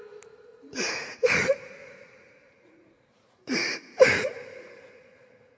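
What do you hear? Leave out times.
A man sobbing.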